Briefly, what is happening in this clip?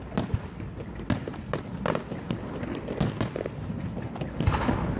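Fireworks display.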